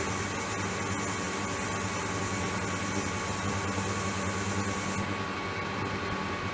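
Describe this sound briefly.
Ultrasonic tank running with its water circulating: a steady hum and hiss with a thin high whine. The mix changes abruptly several times.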